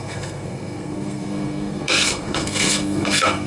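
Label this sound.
flour sifter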